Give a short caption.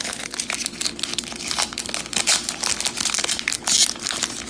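Plastic wrapper of a Donruss Optic basketball card pack crinkling as it is torn open by hand and the cards are slid out: a dense run of sharp crackles and snaps.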